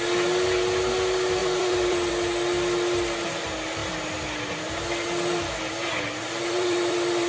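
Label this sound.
blender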